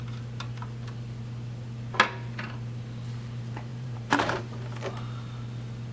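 Hard plastic knocks and a brief clatter as a supercharger intake tube with its air filter is worked loose and pulled off, two sharp knocks standing out, about two and four seconds in, with small ticks between, over a steady low hum.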